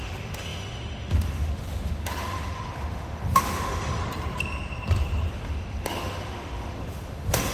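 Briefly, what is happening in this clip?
Badminton shoes on a wooden court floor during shadow footwork.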